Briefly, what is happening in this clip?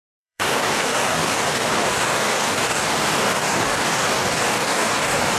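Whitewater rushing over rocks in a fast stream.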